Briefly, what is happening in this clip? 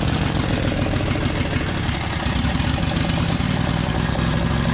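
Briggs & Stratton 20 hp air-cooled V-twin in a lawn tractor, just started on choke and running.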